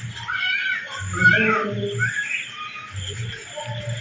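A kitten gives about three short mewing calls that rise and fall in pitch, all in the first half, while eating a chicken leg. Crickets trill in pulses in the background.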